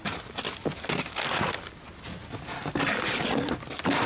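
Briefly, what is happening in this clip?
Plastic food wrapping crinkling and rustling in irregular bursts as it is handled, with a few sharp light knocks.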